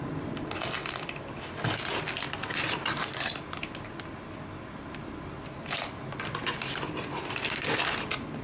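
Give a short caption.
Unboxing handling: a thin cardboard box opened and its flaps folded back, plastic and foil packets rustling and crinkling as they are lifted out, with irregular taps and clicks.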